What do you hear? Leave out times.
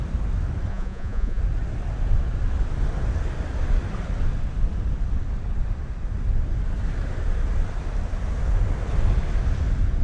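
Black Sea surf breaking and washing up the beach, swelling in several surges, with heavy wind rumble on the microphone.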